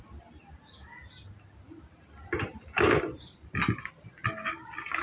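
Handled kitchenware knocking and clinking: a few sharp knocks, the loudest about three seconds in, then smaller clicks and rustles, as the blender jug, the small metal strainer and the bowl of carrot juice are moved about.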